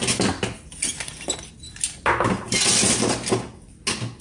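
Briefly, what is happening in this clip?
Cookie cutters clattering and clicking against each other as a handful is gathered up and put into a cardboard box, in irregular rattling bursts.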